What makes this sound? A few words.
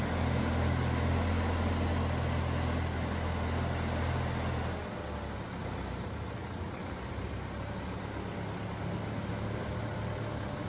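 telehandler engine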